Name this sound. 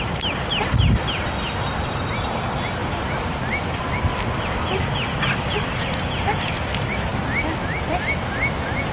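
bird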